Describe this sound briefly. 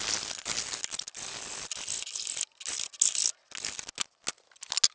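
A few knocks as a wooden box frame is handled.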